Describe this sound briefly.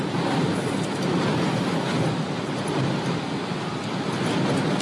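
Tornado-driven wind and heavy rain buffeting a moving car, heard from inside the cabin.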